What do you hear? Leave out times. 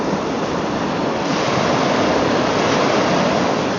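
Lake surf.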